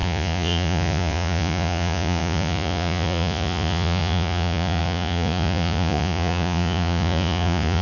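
Narrow-gauge Darjeeling Himalayan Railway diesel locomotive running steadily with a low drone as it hauls its passenger coaches round the loop, growing a little louder near the end as it approaches.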